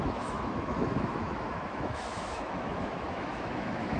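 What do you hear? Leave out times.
A city bus engine running close by, over steady street traffic noise, with a few brief hisses.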